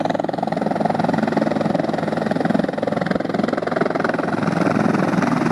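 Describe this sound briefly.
Rescue helicopter's rotors and turbine engines running steadily.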